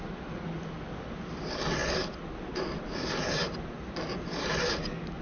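Three strokes of a flat hand file on a chainsaw cutter, each just under a second long, starting about one and a half seconds in. The cutter is being filed back to match the others in length.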